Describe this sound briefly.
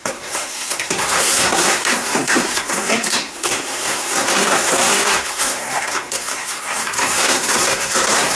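Extrema Ratio Task C knife's serrated edge sawing through thick corrugated cardboard: irregular back-and-forth rasping strokes of the blade through the board.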